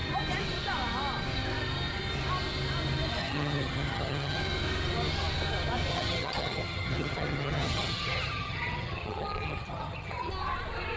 Walking in the area of the temple, Taiwanese traditional opera, Traffic sound, sound of birds